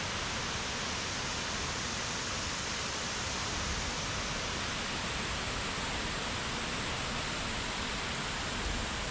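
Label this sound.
waterfall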